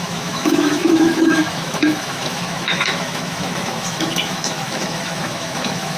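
Thick soy-based adobo sauce bubbling and sizzling around chicken feet in a cast-iron pan. A run of low blubbing bubble bursts comes about half a second in, and a few sharp pops of spitting sauce follow between one and a half and three seconds in.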